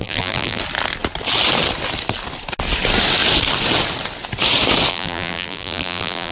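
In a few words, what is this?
footsteps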